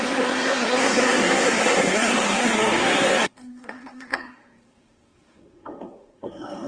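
Handheld propane torch burning with a steady hiss as it heats a small iron part. It cuts off suddenly a little under three and a half seconds in. After that come a few light clinks and knocks of steel pliers against a glass mug as the hot part is dipped in oil to blacken it.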